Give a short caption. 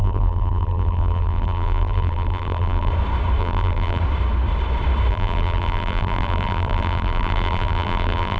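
Motorcycle riding at a steady speed: a heavy wind rumble on the microphone with a steady engine drone underneath.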